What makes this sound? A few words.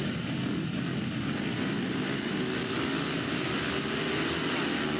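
motorcycle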